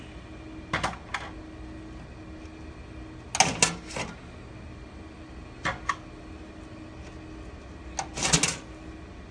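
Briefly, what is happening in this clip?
Sharp clacks and rattles of metal and plastic server parts being handled and pulled in a rack, in irregular clusters, over a steady machine hum.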